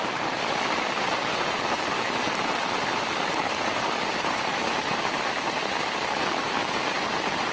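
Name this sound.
rain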